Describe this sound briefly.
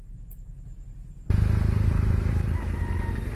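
BMW R1200GS motorcycle's boxer twin engine running.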